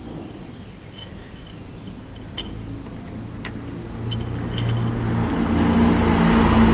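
A few light metallic clicks from the sewing machine's thread tension discs being taken off and handled. A low mechanical drone grows steadily louder through the second half and becomes the loudest sound.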